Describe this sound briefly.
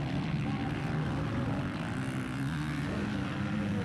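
Several motocross bikes racing, their engines overlapping and revving up and down as they accelerate and shift through the corners.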